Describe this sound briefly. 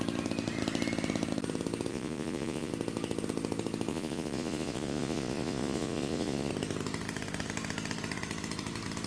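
A small engine-driven machine running steadily, like a power tool.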